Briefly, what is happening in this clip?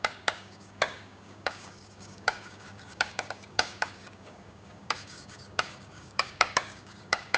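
Chalk writing on a chalkboard.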